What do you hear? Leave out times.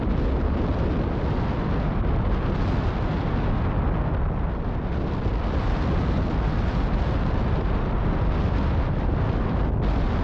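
Strong, gusty wind buffeting the microphone: a loud, unbroken rush with a deep rumble underneath.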